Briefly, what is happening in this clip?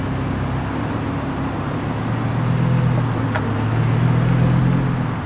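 Audi R8's engine running at low speed in traffic.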